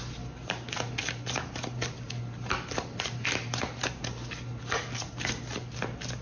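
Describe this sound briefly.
A deck of oracle cards shuffled by hand: papery riffles and rustles.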